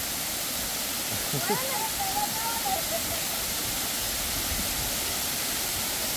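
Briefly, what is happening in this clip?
A waterfall pouring onto rocks and a shallow pool: a steady, even rush of falling water. A few brief high voices break in over it now and then.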